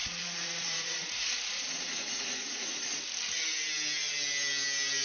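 Angle grinder grinding burrs off the edge of a perforated steel plate: a continuous gritty hiss over the motor's whine, which drops slightly in pitch about three and a half seconds in.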